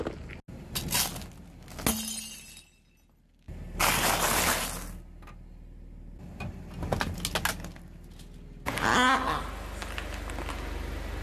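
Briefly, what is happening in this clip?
Car tyre rolling over and crushing things one after another. First a plastic detergent-pod tub cracks and crackles under the weight, with many sharp snaps. After a short quiet gap, something crumbly gives a loud burst of crunching.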